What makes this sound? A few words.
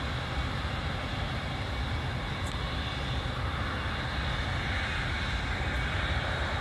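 jet aircraft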